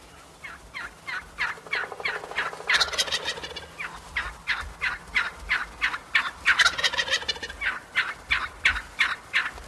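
Wild turkeys calling: a long run of short, sharp yelping notes, about two to three a second. A tom's rattling gobble cuts in twice, about three and about six and a half seconds in, and these are the loudest moments.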